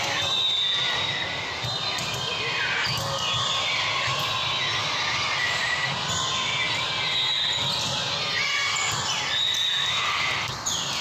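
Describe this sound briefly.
Indoor volleyball rally in a large, echoing gym: the ball being struck, sneakers squeaking on the hardwood floor and players calling out, over the steady hubbub of the hall.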